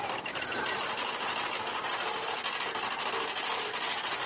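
Big Thunder Mountain Railroad mine-train roller coaster cars rattling and clattering fast along the track, with a rider's whoop at the very start.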